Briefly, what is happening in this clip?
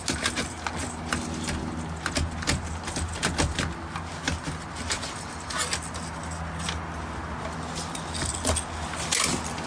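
Repeated metallic clicks and clinks as a Seattle Rapid Access Tool (SEARAT) is worked against a commercial door's handle and lock hardware.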